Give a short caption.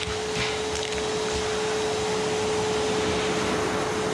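Rowenta vacuum cleaner running steadily: a loud rushing of air with a constant whine from the motor.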